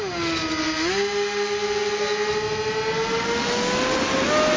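Electric motor of a Firebird Stratos RC airplane whining, heard from the onboard camera. The pitch dips briefly about a second in, as the plane points skyward, then climbs steadily with a growing rush of air as it dives toward the ground.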